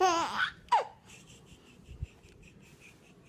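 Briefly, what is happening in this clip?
Baby laughing.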